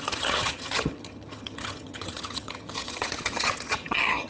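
Crisp romaine lettuce leaves torn and snapped apart by hand: a run of short crackling, crunchy tears, the loudest one a little after four seconds in.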